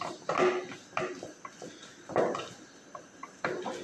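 Fingers patting and pressing raw ground beef into a frying pan: faint, soft, irregular taps about a second apart.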